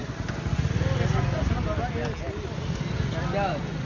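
Men's voices talking over a low, rapid rumble that is strongest in the first half and eases off later.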